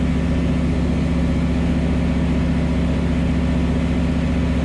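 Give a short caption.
Pipistrel Virus light aircraft's Rotax 912 flat-four engine and propeller droning steadily, heard inside the cockpit.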